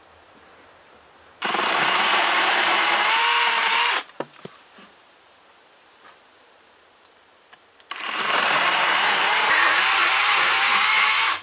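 Hyundai 10-inch cordless electric chainsaw running as it cuts wood, in two bursts of about two and a half and three and a half seconds, its pitch wavering, with a few small knocks in the quiet gap between.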